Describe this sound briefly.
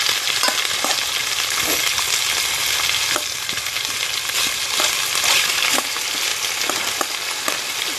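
Sliced vegetables sizzling as they fry in a pan, with a spoon scraping and clinking against the pan as they are stirred.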